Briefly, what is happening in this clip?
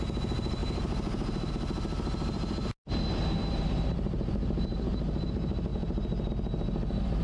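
Helicopter heard from on board: rotor blades chopping in a fast, even pulse over a steady engine drone with a thin high whine, loud and unbroken.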